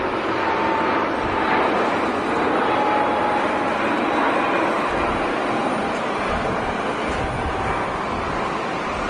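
Boeing 777 airliner's twin jet engines at takeoff thrust as it lifts off and climbs away: a loud, steady rushing noise with a faint whine that sinks slightly in pitch. Low rumbling grows stronger from about halfway in.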